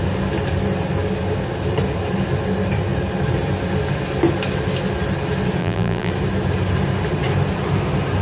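Potato pieces frying in hot oil in a wok: a steady sizzle with faint scattered crackles over a low steady hum. There is one sharp click about halfway through.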